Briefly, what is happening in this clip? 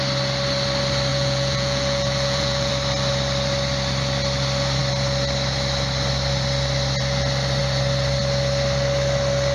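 Truck-mounted Martignani mist-blower sprayer running steadily while it blows a spray mist, its fan and the carrier truck's engine giving a continuous loud drone with a steady whining tone.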